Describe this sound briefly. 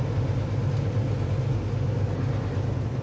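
Steady low drone of road and engine noise inside a car's cabin while driving on a freeway, even throughout with a faint steady hum.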